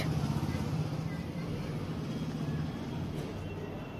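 A steady low background hum and rumble that slowly fades, with a brief breathy hiss right at the start.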